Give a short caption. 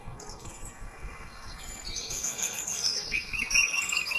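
Several songbirds singing and chirping in overlapping phrases of high, quickly repeated notes and short trills, over a faint steady background hiss.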